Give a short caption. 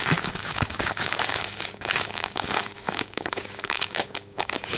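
A white air-mail mailer envelope being torn open and handled: irregular crinkling, crackling and tearing.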